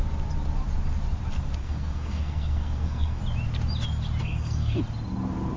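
Wind rumbling on the microphone, with a few bird chirps in the middle; the rumble drops away near the end.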